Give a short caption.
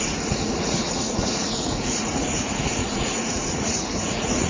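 Bell Boeing V-22 Osprey on the ground with a steady high turbine whine over a constant rushing noise, while its wing and folded-rotor nacelles swing into position.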